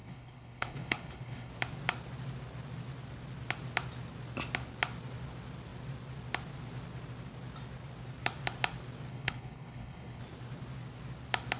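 Plastic buttons on a handheld ceiling-fan remote clicking about sixteen times, irregularly and often in quick pairs or clusters. Under the clicks is the faint, steady low hum of the Harbor Breeze Wakefield ceiling fan's motor running.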